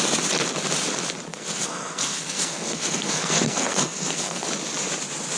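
Irregular rustling and crunching with a few sharp clicks, the loudest about three and a half seconds in.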